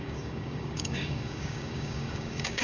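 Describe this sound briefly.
Scissors blades clicking and handling noise while soft rubber is trimmed.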